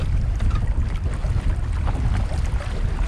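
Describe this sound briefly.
Gusty wind buffeting the action camera's microphone on the foredeck of a Streaker sailing dinghy, with water splashing irregularly against the wooden hull as it sails through chop.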